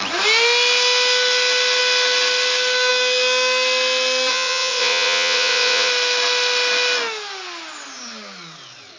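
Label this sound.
router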